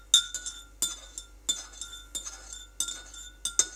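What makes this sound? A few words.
clinking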